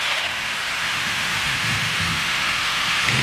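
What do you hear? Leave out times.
HO scale model freight train, a diesel locomotive pulling covered hoppers, rolling on the track with a steady rolling hiss of wheels on rails over a low motor hum.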